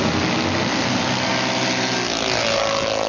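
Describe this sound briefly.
Small minibike engines revving hard in a drag race, their pitch climbing and falling again and again.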